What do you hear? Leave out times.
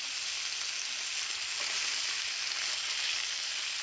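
Bacon strips and sliced mushrooms frying in a cast-iron skillet: a steady hiss of sizzling fat.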